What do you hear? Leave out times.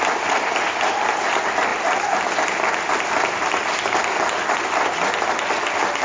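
Audience and choir applauding together, a dense, steady clapping of many hands.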